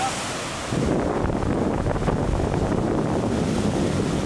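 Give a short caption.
Heavy sea surf breaking and foaming over rocks, with wind on the microphone.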